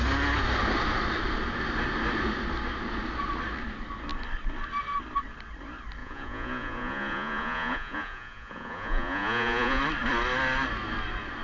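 Motocross dirt bike engine heard from on the bike, its pitch rising and falling repeatedly as the rider opens and closes the throttle around the track, with a steady rumble underneath.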